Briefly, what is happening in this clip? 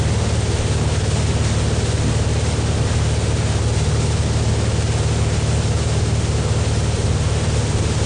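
A tow boat's engine running steadily at towing speed, a constant low drone, mixed with the rush of wind and churning wake water.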